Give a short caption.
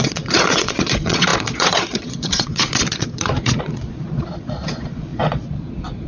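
Foil wrapper of a Pokémon booster pack crinkling and tearing as it is opened by hand.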